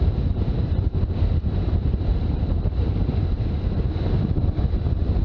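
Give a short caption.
Toyota HJ61 Land Cruiser with its 12H-T turbo-diesel straight-six, driving on the road: a steady low engine and road rumble, with wind buffeting the microphone.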